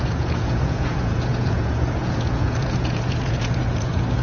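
Pot of water at a rolling boil with a block of instant ramen noodles in it, bubbling and crackling steadily over a low hum. A few faint ticks come near the end as dried flakes are tipped in from the packet.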